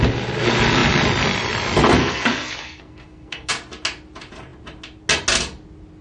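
Cordless drill-driver running for about three seconds, backing a screw out of a washing machine's door latch, then a few light clicks and knocks as the loose screw and the plastic latch are handled.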